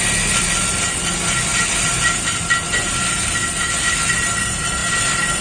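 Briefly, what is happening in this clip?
Handheld die grinder running steadily, its burr cutting into the aluminium port of a Suzuki GSX 150 cylinder head during porting and polishing: a steady high whine with a hiss over it.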